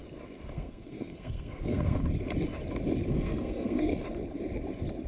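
Dry tall grass and brush swishing and rustling against a person's legs and clothing as they walk through it, growing louder about one and a half seconds in.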